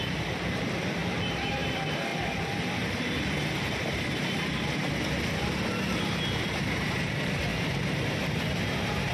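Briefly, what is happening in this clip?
Motor traffic moving through a waterlogged street: a steady wash of engine and water noise.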